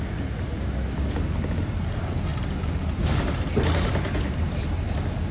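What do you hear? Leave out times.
Transit bus driving, heard from inside the passenger cabin: a steady low rumble of engine and road noise.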